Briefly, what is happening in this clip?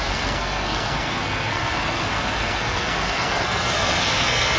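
Steady rain on a city street at night, with the hiss of car tyres on the wet road.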